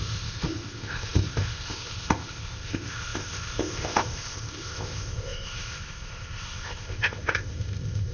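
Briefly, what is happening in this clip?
Ridge gourd pieces and gram flour frying in a little oil in a metal pan, with a steady sizzle as the flour roasts. Now and then a slotted spatula clicks and scrapes against the pan as it stirs and turns them.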